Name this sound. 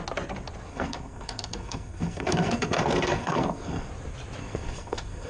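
motorcycle fairing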